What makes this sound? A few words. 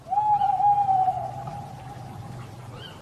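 hoot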